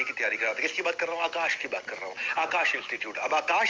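Only speech: a man lecturing continuously in Hindi.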